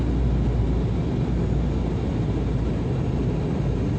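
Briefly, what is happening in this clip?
Steady cabin noise inside an Embraer 195 airliner on its approach to land: the constant deep rumble and rush of its turbofan engines and airflow, unchanging throughout.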